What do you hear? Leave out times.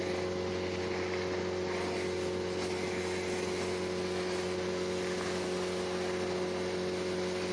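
Multi-Vac industrial vacuum running loud and steady, with a constant hum under a hiss of air. Loose, moist hay-based cattle feed is sucked up through its metal wand, and the hiss swells and fades a little as the wand works through the pile.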